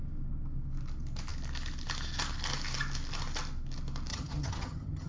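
Glossy trading cards being shuffled and flipped through in the hands: a quick run of papery rustles and light clicks, busiest in the middle.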